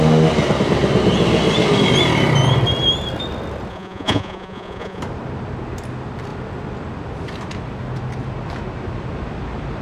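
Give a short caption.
Suzuki VanVan motorcycle's single-cylinder four-stroke engine running as the bike rolls in and slows to a stop.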